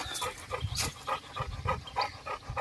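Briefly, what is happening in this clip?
American bully dog panting hard and fast in an even rhythm, with a few faint short high chirps over it.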